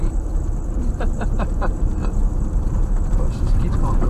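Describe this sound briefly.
Car cabin noise while driving slowly on a gravel road: a steady low rumble of engine and tyres, with faint bits of voice.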